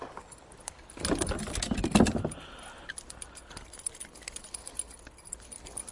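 A small redeye bass splashing at the surface as it is reeled in and swung out of the water on a spinnerbait. The splashing is loudest from about a half to two seconds in, then gives way to a light metallic jingling and clicking as the fish shakes on the lure.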